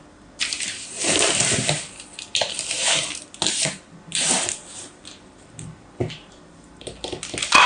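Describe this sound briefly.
Plastic toy molds filled with a crumbly sand-like mixture being handled. Sharp taps and clicks come as the molds are picked up and set down.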